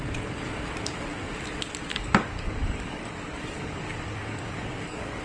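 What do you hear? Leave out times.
A person eating by hand.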